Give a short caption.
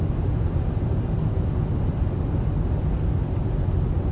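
Steady low rumble of a Freightliner Cascadia semi truck's engine and road noise, heard from inside the cab while it drives along a highway.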